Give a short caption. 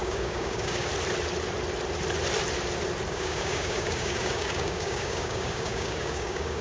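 Harbour ambience: wind gusting over the microphone and water washing, over a steady drone of ship machinery.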